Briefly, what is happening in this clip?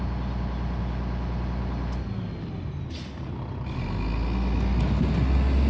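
Rear-loader garbage trucks working.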